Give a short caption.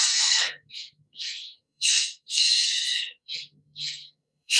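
A woman breathing loudly and rhythmically through a paced yoga breathing exercise.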